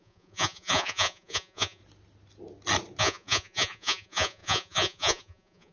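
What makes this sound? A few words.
knife scraping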